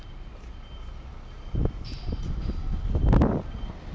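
Street traffic: vehicle engines running close by, with a brief surge about two seconds in and a louder one near the end.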